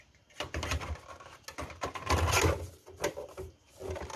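The thin sheet-metal top cover of a Technics SH-8045 graphic equalizer being fitted back onto the chassis: irregular clanks, knocks and scrapes of metal on metal, loudest a little before the middle.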